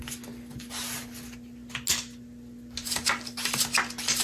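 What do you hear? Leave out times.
Playing cards and casino chips handled on a felt blackjack table.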